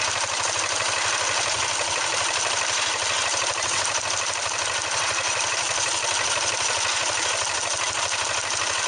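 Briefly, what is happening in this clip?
Steam engine running, driving an antique straw baler through a long flat belt: steady machine noise with faint, irregular knocks.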